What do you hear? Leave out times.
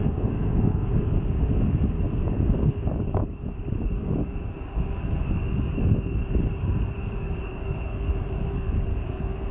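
Airbus A330's Rolls-Royce Trent 700 turbofans running at taxi power.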